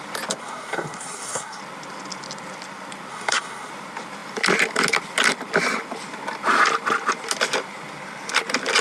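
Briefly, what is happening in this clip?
Handling noise close to the microphone: irregular small clicks, taps and short rustles, like items being picked up and set down and hair or clothing brushing the microphone.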